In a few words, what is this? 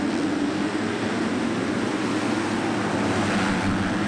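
motocross bikes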